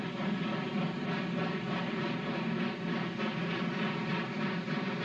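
Norfolk & Western articulated steam locomotive working hard, its exhaust beats running together into a loud, steady roar.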